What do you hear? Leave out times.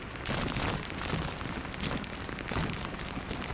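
Wind buffeting the microphone of a moving phone, a loud rumble with crackling gusts.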